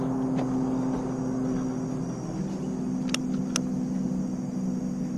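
Two sharp clicks about half a second apart, midway through: a handheld lighter being struck against cardboard at the base of a brush pile. Under them, a steady low hum and a steady high insect drone.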